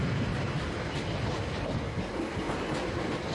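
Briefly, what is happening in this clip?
Gatwick Express Class 387 Electrostar electric multiple unit departing and running close past, its wheels clacking over rail joints and pointwork.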